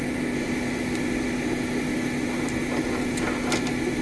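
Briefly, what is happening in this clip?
Steady hum of a fan running, with a few faint ticks.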